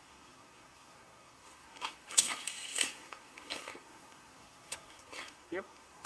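Pneumatic coil nailer firing into a wooden board near the end: two sharp cracks in quick succession as a nail is driven.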